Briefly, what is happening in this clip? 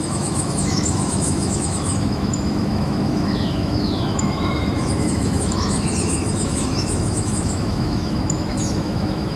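Natural forest ambience: small birds chirping and calling.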